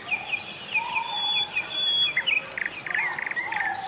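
Jungle birds calling: a quick run of short high chirps, several notes a second, joined by lower whistled notes, then faster rattling trills in the second half.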